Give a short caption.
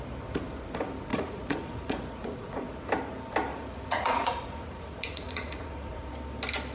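Metal-on-metal clinks and knocks as the center drill is taken out of a lathe's Jacobs drill chuck and a twist drill bit is fitted in its place. The taps are sharp, briefly ringing and irregular.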